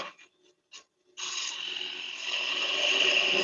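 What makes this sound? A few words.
wood lathe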